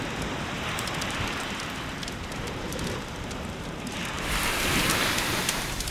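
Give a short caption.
Campfire coals crackling and hissing under banana-leaf-wrapped fish, with many small snaps.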